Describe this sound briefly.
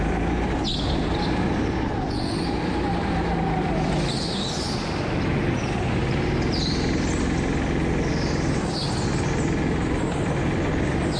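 Go-kart engine running loudly under the driver, its pitch rising and falling with the throttle through the corners.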